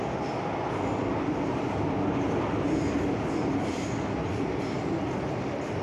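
MTR Kwun Tong Line M-Train running between stations: a steady, loud rumble of wheels on track, with a low motor whine that swells in the middle and faint high wheel squeals now and then.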